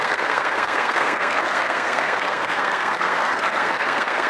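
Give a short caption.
A large audience clapping in dense, steady applause.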